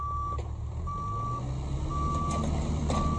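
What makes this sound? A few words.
excavator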